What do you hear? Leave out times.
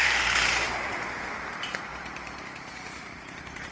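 A road vehicle passing close by.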